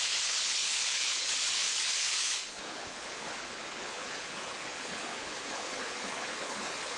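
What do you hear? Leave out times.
Ex-South Australian Railways broad-gauge steam locomotive working a train, heard close behind its tender: loud, steady hissing of steam and exhaust. The level drops and jumps abruptly several times.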